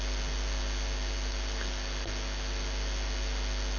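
Steady electrical mains hum picked up in the recording, with a faint high whine above it, and a single short click a little past halfway through.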